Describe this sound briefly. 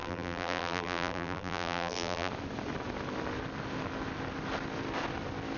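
Can-Am Renegade 850 XXC quad's Rotax 850 V-twin through a Yoshimura aftermarket exhaust, under way on a dirt track.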